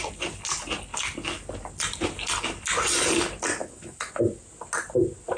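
Close-miked chewing of fish curry and rice eaten by hand, full of wet mouth clicks and lip smacks, thinning out near the end.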